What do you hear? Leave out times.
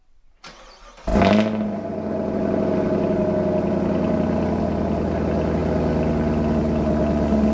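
Chevrolet Camaro SS's 6.2-litre V8 with long-tube headers starting up through its exhaust.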